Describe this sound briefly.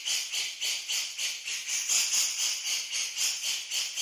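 Cucak jenggot (grey-cheeked bulbul) calling in its rapid 'besetan' chatter.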